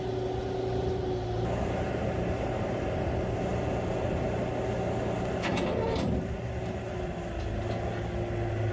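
Bobcat T300 compact track loader's diesel engine running steadily while it works a grapple to pick up loose hay. A short rattle of knocks about six seconds in is the loudest moment.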